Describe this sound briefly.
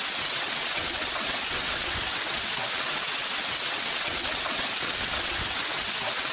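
Steady rushing water of a waterfall, an even hiss that runs on without a break.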